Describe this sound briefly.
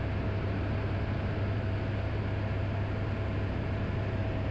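Helicopter in flight heard inside the cabin: the engine and rotor run steadily, a loud low drone with a constant whine above it.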